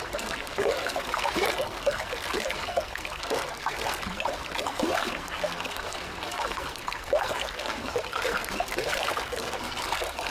river Drava, Loka, Slovenia - soft white bubbles